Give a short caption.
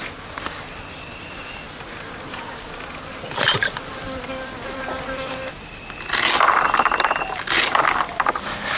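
Brinjals being cut on a bonti, a curved blade fixed upright in a wooden base.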